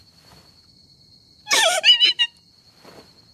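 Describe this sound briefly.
Soundtrack effects for a horror scene. A thin, steady, high ringing tone holds under most of the clip.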